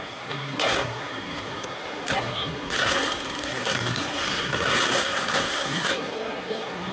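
Arc welding on a steel gas cylinder. The arc strikes with a few sharp cracks, then crackles and sputters steadily from about three seconds in until around six seconds, as a weld is run.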